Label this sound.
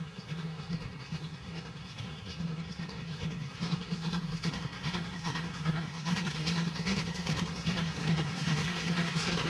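steam train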